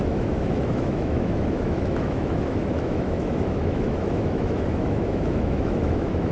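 Steady storm rain, a dense even wash with most of its weight in the low range and a constant low rumble beneath, with no separate thunderclaps.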